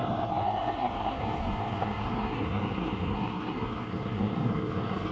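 Electric multiple-unit train pulling out of the platform. Its traction motors give a whine that climbs steadily in pitch as it gathers speed, over a steady rumble of wheels on rail.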